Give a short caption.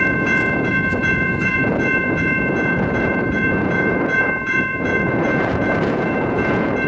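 Freight locomotive air horn sounding one long, steady chord of several notes, over the low rumble of the approaching train.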